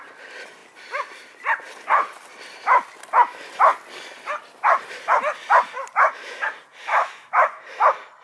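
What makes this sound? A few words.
dog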